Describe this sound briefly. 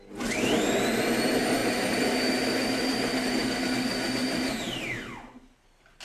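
Electric blender blitzing onions and chillies into a paste.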